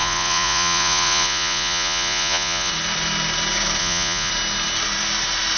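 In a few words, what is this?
grinder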